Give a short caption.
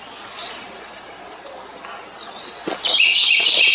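Songbirds singing in woodland.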